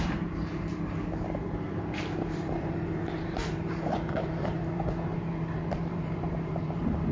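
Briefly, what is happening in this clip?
Things being handled in an open refrigerator.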